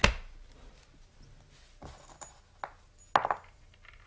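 Plastic gearbox cover of a TiMotion actuator motor being handled and fitted back on by hand: four sharp knocks and clicks, the loudest about a quarter of a second in and another strong one a little after three seconds.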